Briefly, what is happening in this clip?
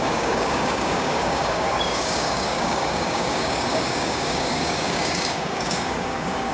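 Freight train passing close by: its GE diesel locomotives running, with the steady noise of steel wheels rolling on the rails.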